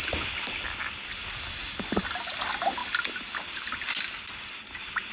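Light water splashing and dripping as a hand net is swept through a shallow stream and lifted out, with small knocks and one sharp click a little after halfway. A steady high insect trill runs underneath.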